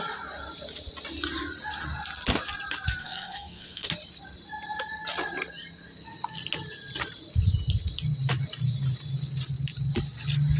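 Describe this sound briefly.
Insects chirring in a steady, high-pitched trill, with scattered sharp clicks and rustles from a hand handling papaya stems and leaves.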